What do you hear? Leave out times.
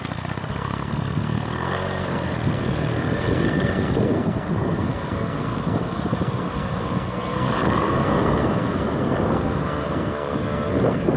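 Motorcycle engine running under way, its pitch rising and falling as the throttle opens and closes.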